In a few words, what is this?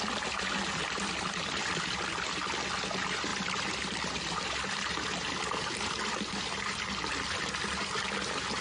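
water pour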